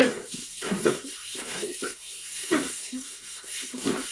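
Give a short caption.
A whiteboard duster rubbing across the board in a series of short, uneven, faint strokes as the board is wiped clean.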